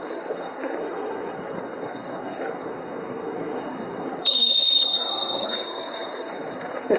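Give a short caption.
Referee's whistle.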